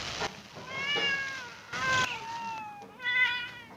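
Hungry cats meowing for food: three drawn-out meows in a row, the middle one trailing off downward in pitch.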